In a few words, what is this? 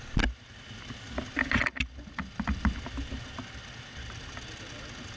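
motorcycle engine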